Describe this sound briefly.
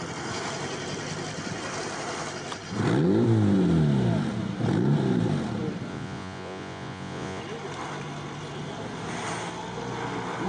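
Engine of a vintage off-road 4x4 running on a sandy course.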